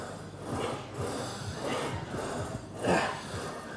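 A bodybuilder breathing hard in a quick rasping rhythm as he grinds through a high-rep leg press set, past thirty reps toward fifty. One louder strained breath comes about three seconds in.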